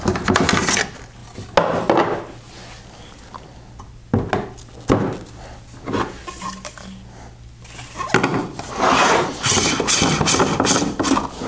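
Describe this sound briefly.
Plastic reverse-osmosis filter housings being screwed onto their plastic manifold and tightened with a plastic ring wrench.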